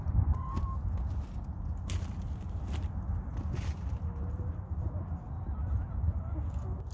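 Domestic hens giving a few short soft calls and clucks over a steady low rumble of wind on the microphone, with a couple of sharp clicks.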